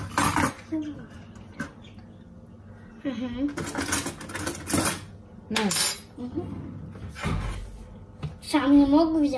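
Kitchen utensils clinking and knocking against bowls and dishes while cake batter is being portioned, with several sharp clinks scattered through.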